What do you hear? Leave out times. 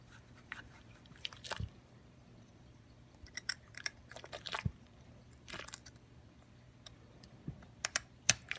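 Steel hand dental scaler scraping tartar off a dog's teeth: faint, irregular scratches and small crunchy clicks, coming in clusters with short pauses between.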